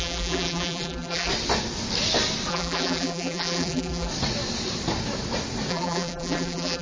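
Passenger train in motion, heard from its open doorway: a steady rumble of wheels on rail with irregular clacks and knocks as the wheels run over rail joints and points.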